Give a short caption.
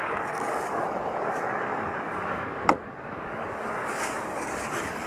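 Handling noises at a car: scattered sharp clicks and knocks over a steady rushing noise.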